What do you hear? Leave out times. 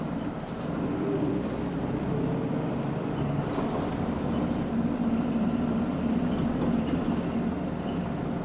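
Mitsubishi Fuso Aero Midi KK-MK27HM medium-size non-step bus running between stops, its diesel engine note rising and falling with the gears over steady road noise.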